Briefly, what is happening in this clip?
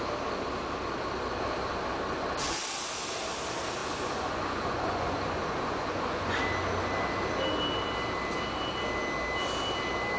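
City bus's diesel engine running as the bus pulls out of its bay.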